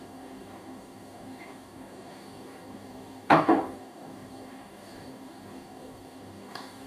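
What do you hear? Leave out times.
Bottled ale being poured into a pint glass, faint against a steady low hum, with a few sharp glass clinks and knocks.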